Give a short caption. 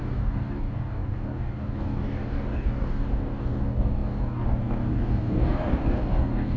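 Piston engine of a vintage biplane flying overhead: a steady drone whose pitch drifts slowly.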